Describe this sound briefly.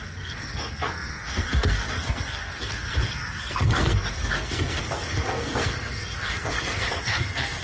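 Puppy playing with a small stuffed toy: faint panting and soft scuffling.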